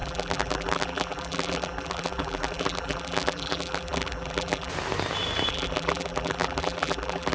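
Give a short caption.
Steady, heavy rain falling on wet concrete and the leaves of potted plants: a dense, even patter of drops.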